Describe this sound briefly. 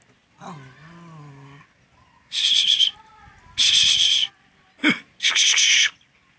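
White spitz-type dog barking in short, sharp single barks, some in quick runs of two or three, with a brief low, wavering whine between them.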